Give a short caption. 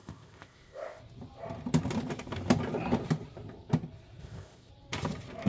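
Plastic casing of an Epson L6170 inkjet printer being handled and turned around on a workbench.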